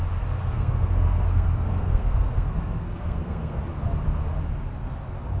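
Sightseeing double-decker bus's engine running as it drives, a steady low drone heard from the open top deck with road and traffic noise.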